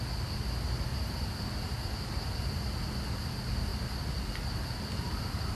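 A steady, high-pitched drone from an insect chorus, over a low rumble.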